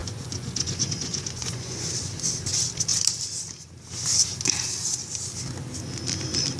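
Mechanical pencil lead scratching on paper in quick back-and-forth shading strokes, pausing briefly a little past halfway, over a steady low hum.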